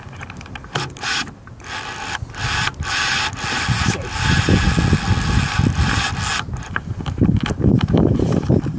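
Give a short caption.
Fly reel's click-and-pawl drag buzzing in several long spells as the hooked carp pulls line off the reel.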